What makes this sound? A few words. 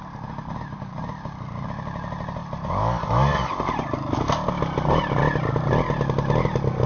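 motorcycle engine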